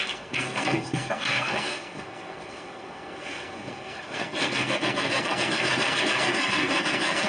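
Hand sanding block rubbed on the end of a wooden wing rib to sand a slightly proud strip flush. A few scattered rubs come first, then from about four and a half seconds in quick, even back-and-forth strokes, about four a second.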